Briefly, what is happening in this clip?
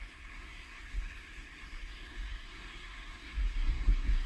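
Small rocky stream babbling steadily over shallow riffles and little cascades.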